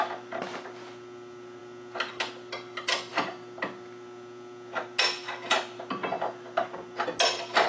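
Scattered metal clanks, taps and clicks from hands and tools on a pickup's front suspension parts, most of them clustered about one and a half to three and a half seconds in and again near the end. Under them runs a steady electrical hum from the shop lights.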